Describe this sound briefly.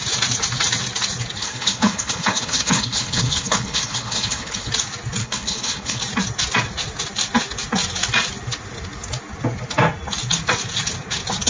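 Wooden spatula knocking and scraping on a metal kadai while dried red chillies are roasted in it.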